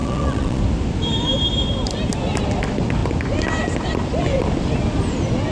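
Distant footballers shouting across the pitch, over wind on the microphone. A little over a second in, a referee's whistle blows briefly, followed by a couple of seconds of scattered sharp knocks.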